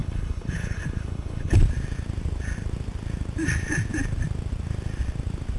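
Low rumbling noise of a vehicle rolling down a rough dirt trail, with one loud knock about two seconds in and short high-pitched squeaks recurring every second or so.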